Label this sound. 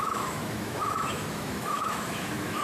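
bird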